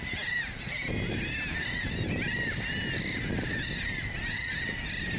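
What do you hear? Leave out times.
A flock of seabirds giving short, arched cries over and over.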